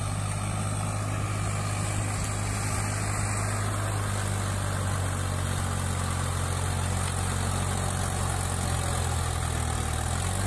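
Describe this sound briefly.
Swaraj 744 FE tractor's three-cylinder diesel engine running steadily under load as it hauls a heavily loaded trailer through soft mud.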